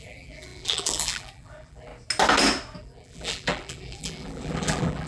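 Spice jars and cooking utensils handled at the stove while seasoning a pot: scattered clicks and taps, with a louder brief rattle about two and a half seconds in and another at the very end.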